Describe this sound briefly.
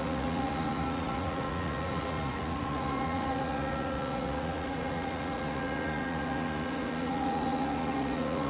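Ikegai TU-30LL CNC lathe standing powered up, giving a steady machine hum with several steady tones.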